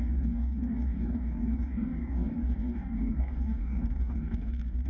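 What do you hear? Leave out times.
Steady wind rush buffeting the microphone of a camera riding on a road bicycle at racing speed.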